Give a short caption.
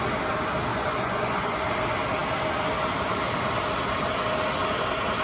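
Hair dryer running, an even rush of air with a constant motor hum.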